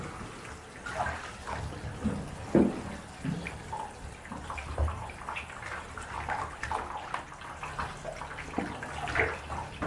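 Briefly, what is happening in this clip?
Water splashing in a bathtub as a wet puppy is hand-washed, with irregular splashes and sloshes.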